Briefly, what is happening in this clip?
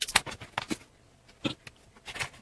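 Leatherworking tools and a round stainless-steel weight being handled and set down on the work board.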